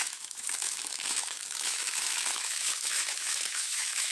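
Thin plastic shrink-wrap being peeled and crinkled off a plastic CD jewel case: a sharp crackle just after the start, then steady crinkling rustle.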